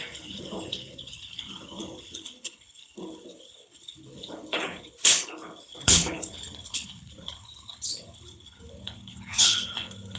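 Stuffed okra shallow-frying in a little oil in a pan, a faint steady sizzle, with a few sharp clinks of a utensil against the pan. The two loudest clinks come a little past the middle, under a second apart.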